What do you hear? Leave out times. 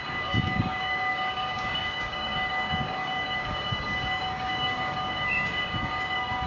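Steady whine of several high tones held throughout, over irregular low rumbling and thumps, from railway equipment at a station level crossing.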